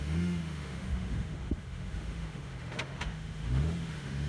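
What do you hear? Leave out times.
2019 Ram 1500 Rebel pickup's engine pulling on a rough off-road climb, its pitch rising and falling repeatedly with the throttle. A few sharp knocks come through along the way.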